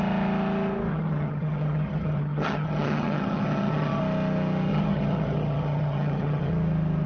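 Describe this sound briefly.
Ford Mustang GT's 5.0 V8 exhaust pulling under acceleration, heard from a microphone under the rear bumper.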